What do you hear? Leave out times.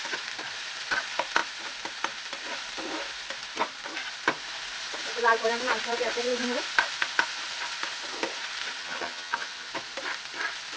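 Chopped onion and minced meat sizzling in hot oil in a non-stick frying pan, stirred with a metal spatula that scrapes and taps against the pan many times.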